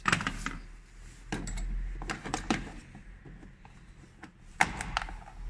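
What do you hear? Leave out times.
Hard plastic clicking and knocking as the plastic windscreen cowl trim and its clips on a Renault Megane II are worked loose by hand.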